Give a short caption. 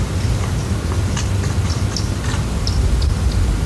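Small birds chirping in short, high, scattered calls, over a steady low rumble.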